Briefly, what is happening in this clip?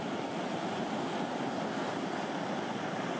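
Steady rushing of flowing water over rocks in mountain streams and rapids.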